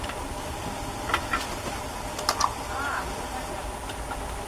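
A few scattered sharp clicks or taps over a steady low background rumble, with one brief wavering chirp in the middle.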